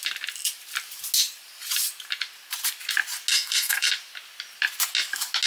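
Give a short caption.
Kitchen knife cutting through raw bell peppers.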